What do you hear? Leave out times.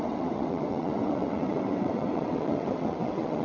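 Freight train of bogie tank wagons rolling past.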